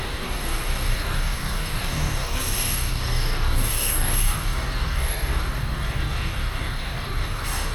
同心園, Miaoli City, Miaoli County - in the Park
Traffic sound, Bird call, The train runs through, Dog sounds
Miaoli City, Miaoli County, Taiwan, 22 March 2017